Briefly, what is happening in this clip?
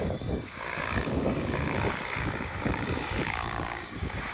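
Radio-controlled helicopter flying aerobatics: the rotor blades whoosh loudly, the pitch rising and falling over and over as the rotor is loaded and unloaded through the manoeuvres.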